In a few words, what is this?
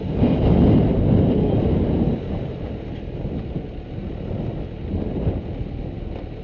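4WD ute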